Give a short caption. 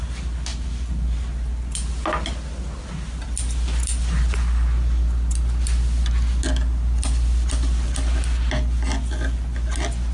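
Small scissor-type dog nail clippers snipping a dog's nails: sharp clicks at irregular intervals, a few of them much louder snaps, over a steady low hum.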